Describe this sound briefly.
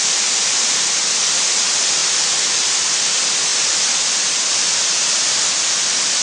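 Waterfall falling down a rock face into a pool: a steady, unbroken hissing rush of water.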